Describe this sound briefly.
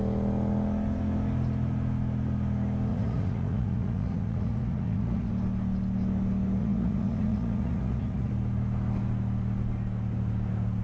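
Yamaha MT-07's parallel-twin engine breathing through an Akrapovič exhaust, running steadily at an even cruising pitch with small shifts in engine speed.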